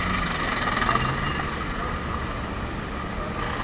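Off-road jeep engines running as the vehicles creep past at walking pace: a steady low rumble.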